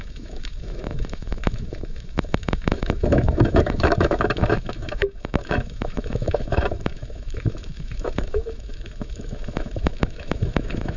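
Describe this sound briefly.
Underwater coral-reef crackle from snapping shrimp, a dense scatter of tiny clicks, over a low rumble of water moving past the camera housing.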